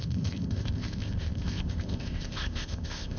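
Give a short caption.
Paper wrapper around a vegan Caesar wrap crinkling and rustling in the hands, with chewing, in many short crackles over a steady low rumble in a truck cab.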